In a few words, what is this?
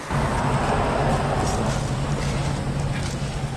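paper rustling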